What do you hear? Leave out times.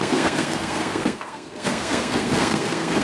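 Foil (mylar) teddy-bear balloon crinkling and crackling as a baby grabs, squeezes and pushes against it.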